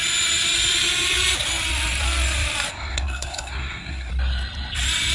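Small electric motor and plastic gearbox of a toy RC vehicle running steadily, with a brief change in tone about two and a half seconds in.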